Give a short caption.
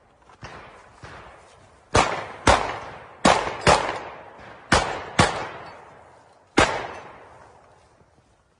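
A string of about twenty gunshots, each a sharp report trailing off in a short echo. A fast run of shotgun shots at thrown clay targets comes first.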